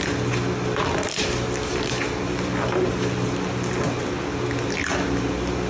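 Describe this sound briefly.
Thin plastic wrapping crinkling and rustling in short bursts as it is peeled and pulled off a large acrylic print, over a steady low hum.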